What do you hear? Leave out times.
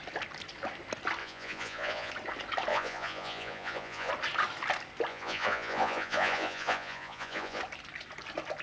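Water splashing and trickling in a cave stream as a hand works a small container in the water.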